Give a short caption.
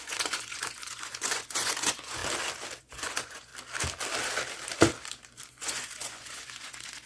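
Tissue paper and crinkle-cut paper shred rustling and crinkling, with cellophane-wrapped items crackling, as a hand digs through a packed box.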